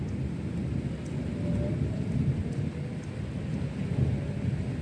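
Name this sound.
thunder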